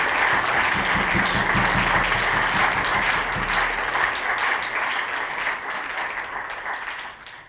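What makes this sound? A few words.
audience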